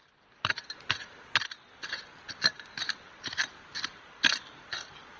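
Hand digging tool striking and scraping into rocky, gravelly ground, about two strokes a second, with stones clinking.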